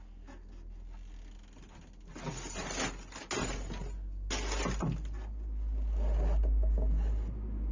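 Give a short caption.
Small hammer driving a thin nail into a sweet chestnut board.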